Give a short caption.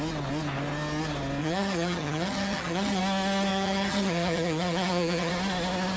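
Off-road vehicle engine running hard while being ridden through sand, its pitch rising and dipping several times with throttle changes.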